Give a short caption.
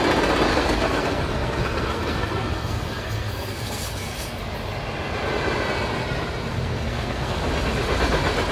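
CSX freight train led by GE ES40DC and CW44AH diesel locomotives approaching and passing, the air horn sounding long, long, short, long, the grade-crossing signal, over the engines' rumble.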